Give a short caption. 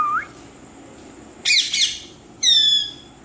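Indian ringneck parakeets calling: short rising whistles mixed with harsh, loud squawks.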